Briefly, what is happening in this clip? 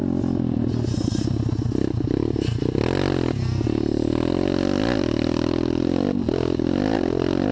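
Motocross dirt bike engine heard from a camera mounted on the moving bike, running loud at speed with its pitch rising and falling over and over as the rider works the throttle and gears.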